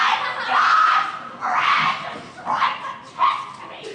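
A performer's voice giving about four loud, harsh yells in quick succession, with the longest at the start.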